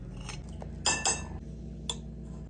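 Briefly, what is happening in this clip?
Fork beating eggs in a glass bowl.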